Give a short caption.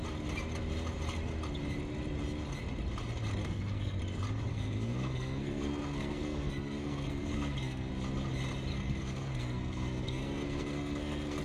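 Off-road vehicle's engine running under way on a dirt trail, its pitch climbing and dropping several times as the throttle and speed change.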